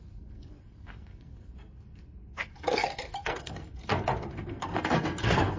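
A homemade Rube Goldberg machine running: a string of clattering knocks and rattles as its parts tip, roll and strike one another, starting a little under three seconds in and growing busier and louder toward the end.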